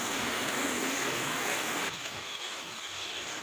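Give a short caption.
Heavy rain falling, a steady even hiss.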